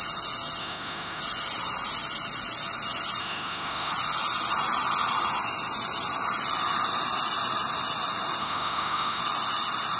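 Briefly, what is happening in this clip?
High-speed dental handpiece (air-turbine drill) with a bur running steadily, a high whine over a hiss of air and water spray, as it cuts down a lower molar to gain more occlusal reduction for a crown preparation.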